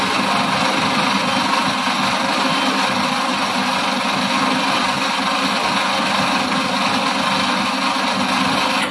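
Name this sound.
truck engine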